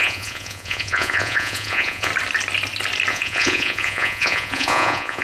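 Whole spices (bay leaf, cinnamon stick and cardamom) crackling and sizzling in hot ghee in a frying pan, with one brief louder burst about four and a half seconds in.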